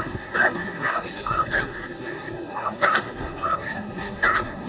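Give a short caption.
A flock of snow geese calling, many short overlapping honks going on throughout. Gusts of wind buffet the microphone several times.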